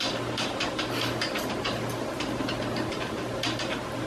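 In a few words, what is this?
clicks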